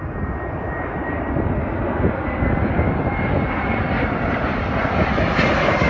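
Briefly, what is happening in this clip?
Airbus A320-200 jet airliner on final approach with gear down, flying overhead.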